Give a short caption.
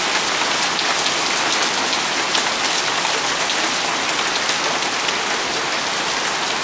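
Heavy rain falling on pavement awash with water.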